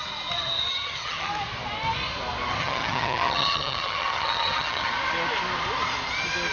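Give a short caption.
Busy indoor volleyball gym: many overlapping voices of players and spectators, and volleyballs being hit and bouncing off the hard court floor, echoing in the large hall.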